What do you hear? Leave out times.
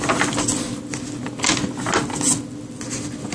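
Paper pages of a sketchbook being turned by hand one after another: repeated, irregular rustles and flicks of paper.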